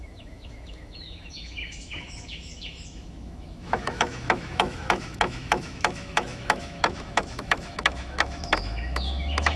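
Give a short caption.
Birds chirping and singing over a low steady outdoor hum.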